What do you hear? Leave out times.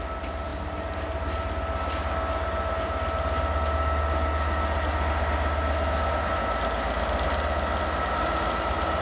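British Rail Class 67 diesel-electric locomotive, with its EMD two-stroke V12, hauling a passenger train slowly over pointwork as it approaches and passes. It grows steadily louder: a deep engine rumble under a steady high whine.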